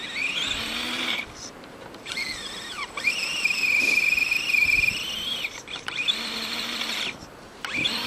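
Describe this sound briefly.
Axial radio-controlled crawler's electric motor and geartrain whining in repeated throttle bursts, the pitch rising and falling with each burst and cutting off between them. The truck lies on its side in a snowbank and makes no headway.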